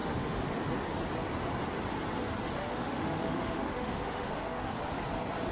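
Gooseberry River whitewater rushing over basalt ledges below the falls: a steady, even rush of fast water.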